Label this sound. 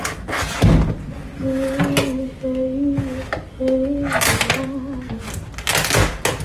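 water tap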